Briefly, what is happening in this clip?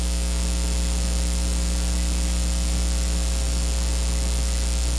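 Steady electrical mains hum with a stack of higher overtones over a faint hiss, unchanging, with no other sound.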